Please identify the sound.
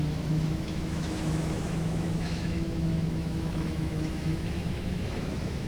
Soundscapes > Urban
AMBSea-Summer Condo Construction on the Beach, Waves, Seagulls, 730AM QCF Gulf Shores Alabama Zoom H3VR
Nearby Construction Site at the Beach. A large condo being built alongside the public beach in Gulf Shores, Alabama, 7:00 AM. Surf, waves, wind, construction